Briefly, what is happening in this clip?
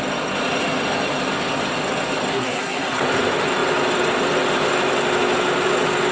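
WMW BFT 80 horizontal boring machine running with a steady hum while its rotary table turns.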